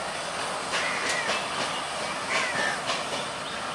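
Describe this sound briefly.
Yellow broad-gauge bogie oil-tanker wagons of a freight train rolling through on a steady rumble. The wheels clack irregularly over rail joints, several times.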